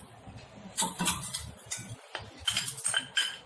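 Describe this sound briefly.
Glass bowl clinking against the rim of a steel bowl as gram flour is knocked out of it: a few separate clinks.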